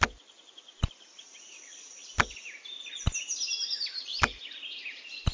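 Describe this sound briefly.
Small white pebbles clicking as they are picked from a bamboo basket and set down one at a time.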